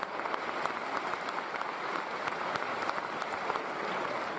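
Audience applauding: dense, steady clapping of a large crowd.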